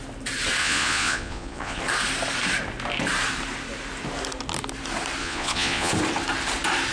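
Hand trowel scraping across wet epoxy-bound river stone in repeated rough strokes. A few sharp knocks come about five and a half to six and a half seconds in.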